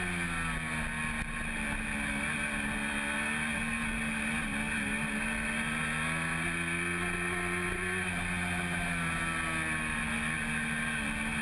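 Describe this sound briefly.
Honda CBR400RR's inline-four engine running at racing revs, recorded on board with steady wind rush.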